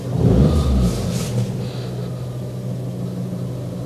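Fiat 500 petrol engine idling, heard from the driver's seat, with a steady low hum and a louder low lump about half a second in. It is a slightly rough idle that a swapped-in coil pack has not cured.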